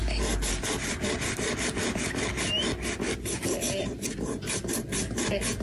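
Fingernails scratching and picking at the edge of a plastic blister on a toy's printed card packaging, working to peel it open: a faint, quick run of small scratches, several a second.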